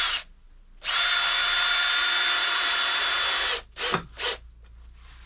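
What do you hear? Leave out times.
Cordless drill-driver driving screws into the wooden slats of a crate.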